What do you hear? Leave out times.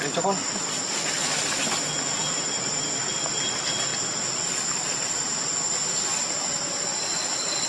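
A steady, high-pitched chorus of forest insects, a constant buzzing trill.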